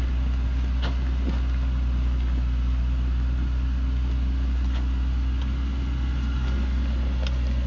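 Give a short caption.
Engine of a truck loaded with acacia logs running steadily under load as it crawls up a muddy dirt slope, a deep, even rumble with a few small knocks.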